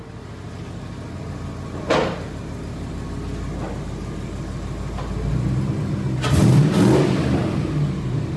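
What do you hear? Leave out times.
1968 Chevrolet El Camino's big-block V8 running at a lumpy idle as it rolls into the bay.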